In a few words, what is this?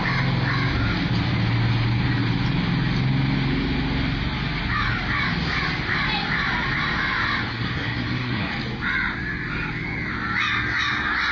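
crow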